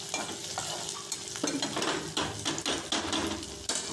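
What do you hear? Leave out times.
Sliced onions and green chillies sizzling in hot oil in a metal kadhai, browning. A metal spatula scrapes and clicks against the pan as they are stirred.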